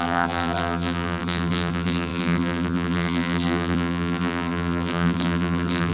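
Outdoor ambience with small birds chirping: many short, high chirps and a few brief calls over a steady background haze.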